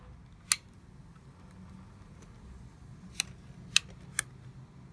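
Sharp plastic clicks as continuous-ink-system cartridges are pressed back into the print-head carriage of an Epson 1430W inkjet printer: one click, then three in quick succession a few seconds later.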